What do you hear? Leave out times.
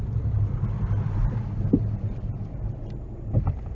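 A car driving, heard from inside the cabin.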